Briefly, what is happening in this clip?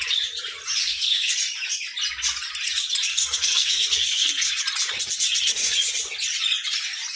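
A flock of budgerigars chattering and chirping nonstop, a dense high twittering of many birds at once.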